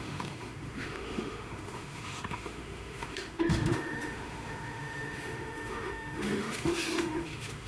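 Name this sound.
room noise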